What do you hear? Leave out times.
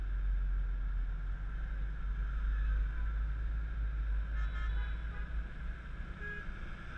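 Riding a Yamaha Mio Classico scooter in city traffic: steady wind rumble on the helmet-mounted microphone over the scooter's running engine and the surrounding motorbikes.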